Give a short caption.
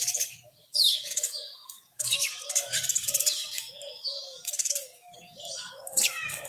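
House sparrows chirping: repeated short, high chirps with several sharp downward-sliding notes.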